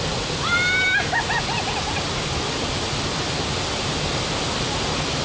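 River water rushing steadily over a series of small waterfalls. About half a second in, a brief high-pitched call rings out over it.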